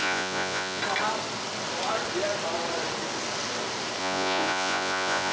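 Mushrooms sizzling in very hot, smoking oil in a stainless steel sauté pan, searing to brown; the pan is tossed once at the start.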